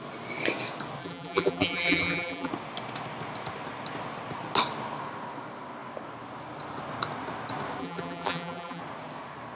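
Typing on a computer keyboard in two quick runs of keystrokes, each ending in one louder, sharper key press.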